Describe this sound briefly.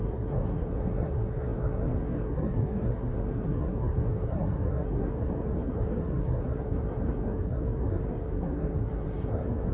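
Steady low rumble of distant ocean surf breaking on a beach, even in level with no single wave standing out.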